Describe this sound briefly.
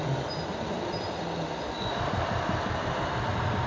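Radio-controlled hydraulic excavator working.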